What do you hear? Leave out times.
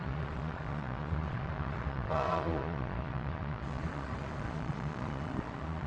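Approaching passenger train's locomotive horn sounding the grade-crossing signal: long, long, short, long, the last blast the loudest. Under it runs the steady low drone of the oncoming train.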